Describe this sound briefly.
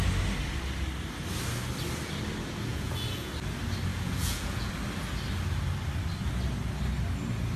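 Steady low rumble of passing road traffic.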